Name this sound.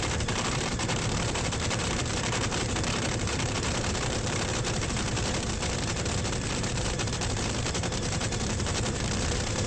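dragster engine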